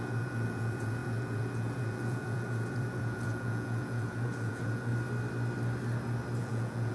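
A steady low machine hum with a faint, steady high-pitched whine above it.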